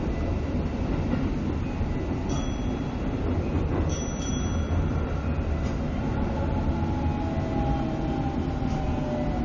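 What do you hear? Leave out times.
Keisei 3050-series electric train heard from the driver's cab, rolling into a station.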